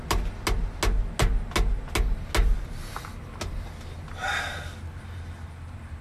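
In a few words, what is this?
rubber mallet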